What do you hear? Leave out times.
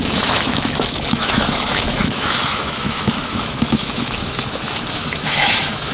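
Flat metal spatula stirring thick chicken curry in a metal pot: a soft wet hiss of the simmering gravy.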